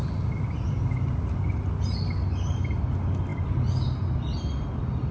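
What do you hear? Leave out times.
Steady low rumble of traffic on the road bridge overhead.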